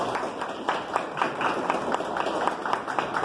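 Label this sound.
applause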